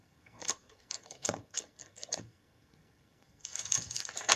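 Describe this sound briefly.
Light clicks and taps of small craft items being handled and set down.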